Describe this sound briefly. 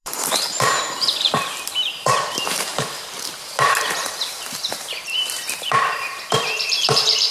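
Birds chirping.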